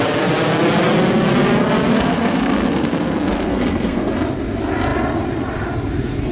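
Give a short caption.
Lockheed Martin F-22 Raptor's twin F119 turbofan jet engines, loud and steady as the fighter flies past during its display.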